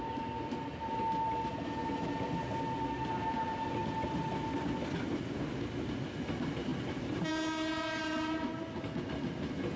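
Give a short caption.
Electric commuter trains running over junction points, wheels clattering and the running noise growing steadily louder.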